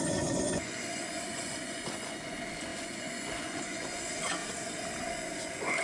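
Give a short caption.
A two-burner liquid-fuel camp stove burner, lit with a match, hissing steadily as it burns with tall yellow warm-up flames.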